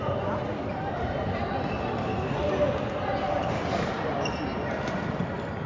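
Badminton rally: several sharp racket strikes on the shuttlecock and thuds of footfalls on the wooden court, the loudest strike about two and a half seconds in, over a steady chatter of many voices in the hall.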